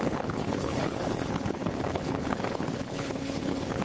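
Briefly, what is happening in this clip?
3DR Solo quadcopter's motors and propellers humming steadily in a hover, heard from the drone itself, with the hiss of prop wash and wind on the microphone.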